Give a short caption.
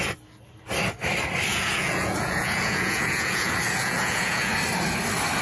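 Propane weed-burner torch running at full flame, a loud steady rushing roar, as it singes the fur off an opossum carcass.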